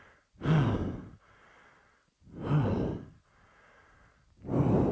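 A downed motorcyclist pinned under his bike gives three long, groaning breaths, each falling in pitch. He is winded and hurting after slamming hard onto his back in the crash.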